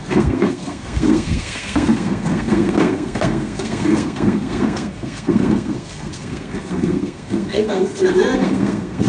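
Speech in a room, with a few sharp knocks, the loudest about two and a half seconds in.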